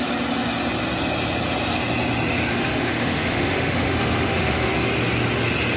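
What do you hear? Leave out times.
A heavy red cargo truck's engine running steadily as it drives slowly past on a mountain road, with a bus and other traffic behind it.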